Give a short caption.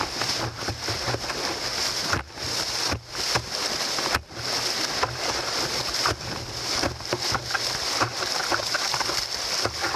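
Whitewater rapids rushing and splashing around an open canoe as it paddles through them: a steady, continuous water noise.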